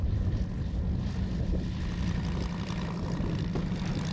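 Moki 250 radial engine of a giant-scale RC F4F Wildcat running steadily, throttled back as the model touches down and rolls out on grass, with the propeller spinning.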